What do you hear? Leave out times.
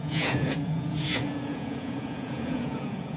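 1976 Electrolux Z87 cylinder vacuum cleaner running with a steady hum, with several short bursts of rushing noise.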